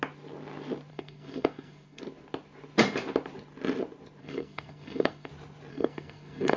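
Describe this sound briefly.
Crunchy cooled cornstarch chunks being chewed close to the microphone.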